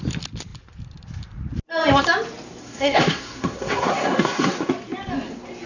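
Mostly people talking. The first two seconds hold only faint scattered clicks and rustling, which stop abruptly.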